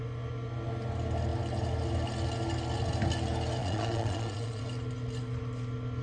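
Electric potter's wheel running with a steady hum while a metal trimming tool scrapes shavings off a white porcelain sake cup turning on it, the scraping strongest in the middle seconds.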